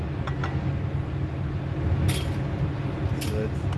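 A glass mason jar is set on a glass-topped kitchen scale and its metal lid put down on a steel counter: a few light clinks and knocks, the sharpest about two seconds in and another near the end, over a steady low hum.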